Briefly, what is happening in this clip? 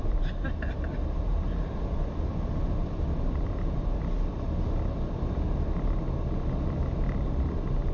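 Steady low rumble of a car driving, with road and engine noise.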